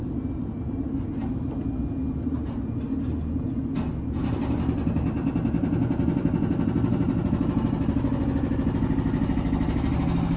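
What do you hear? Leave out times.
A motor vehicle engine running steadily.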